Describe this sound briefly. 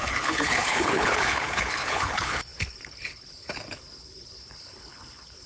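Hoe blade scraping and sloshing through muddy water in a freshly dug drainage ditch, with a few sharp knocks.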